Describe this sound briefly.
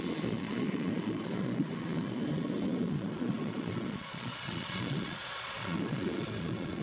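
Airbus A320's twin IAE V2500 turbofan engines running at low taxi power while the jet turns around on the runway: a steady low rumble with a faint high whine over it.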